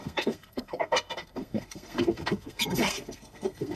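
Irregular knocks, taps and clatter of hands and tools working around a boat's marine engine and transmission, in a cramped engine compartment.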